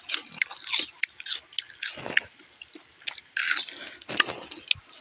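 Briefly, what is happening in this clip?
A person biting into and chewing raw kamias (bilimbi) fruit: a rapid, irregular run of crunches and mouth clicks.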